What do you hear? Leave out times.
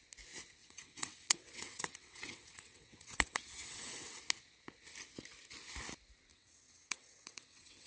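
Dry grass crackling as it burns in a smouldering pile and rustling as it is pushed into the fire with a wooden stick.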